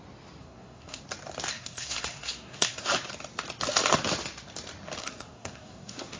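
Plastic wrapper of an NBA Hoops trading-card pack crinkling and tearing as it is opened by hand, starting about half a second in and thinning out near the end.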